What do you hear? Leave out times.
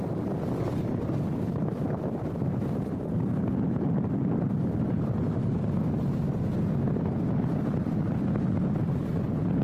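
Steady rush of wind over the microphone of a camera held outside a moving car, mixed with the car's road noise.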